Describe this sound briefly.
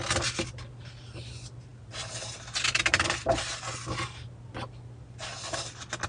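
Magazine pages being turned by hand, one after another.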